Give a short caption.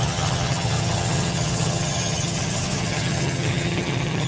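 Mahindra 575 DI tractor's four-cylinder diesel engine running steadily under load while pulling a seven-disc harrow through ploughed soil, growing steadily louder as it approaches.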